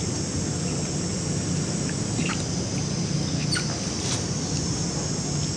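A steady, high-pitched insect drone of crickets or cicadas, with a few short chirps about a second apart early on and again around the middle.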